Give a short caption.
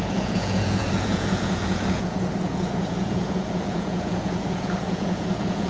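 Narrow-gauge NDM6 diesel locomotive's engine running steadily at low speed as it moves along the track.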